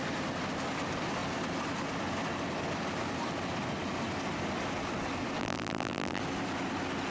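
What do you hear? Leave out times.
Yanmar AW82GV rice combine harvester running while cutting rice: a steady diesel engine drone with a held hum over a dense mechanical rush from its cutting and threshing works.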